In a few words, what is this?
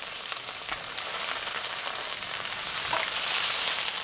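frying pan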